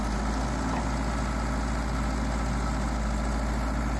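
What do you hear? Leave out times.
CAT D4H crawler dozer's diesel engine running.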